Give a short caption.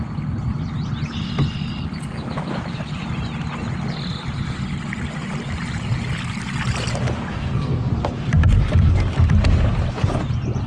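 Knocks and thumps of gear and body moving against a kayak, with lighter clatter between them.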